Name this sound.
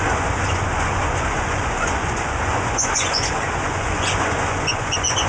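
lovebird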